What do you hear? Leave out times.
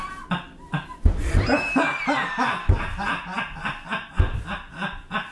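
People laughing.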